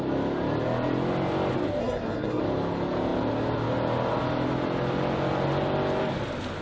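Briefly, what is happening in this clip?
2015 Cadillac Escalade's 6.2-litre V-8 heard from inside the cabin, accelerating hard at full throttle from a standstill, with the pitch stepping through the six-speed automatic's upshifts.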